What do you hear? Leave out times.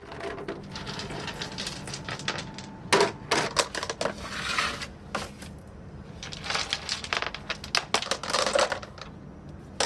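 Smooth white pebbles clattering as handfuls are dropped into a plastic bucket, stone knocking on stone.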